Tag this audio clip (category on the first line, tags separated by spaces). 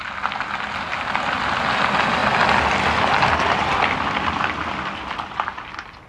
Sound effects > Vehicles
driving electric vehicle